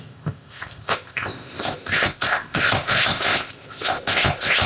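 A deck of oracle cards being shuffled: a run of quick papery flicks and taps, sparse at first and coming thick and fast from about two seconds in.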